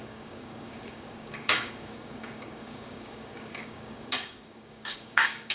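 Needle-nose pliers clicking against a wire coat hanger as the wire is gripped and straightened: one sharp metallic click about one and a half seconds in, then four quick clicks near the end.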